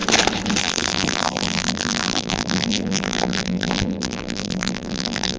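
Foil trading-card pack wrapper crinkling and tearing as it is opened by hand, a dense crackle, loudest about half a second in.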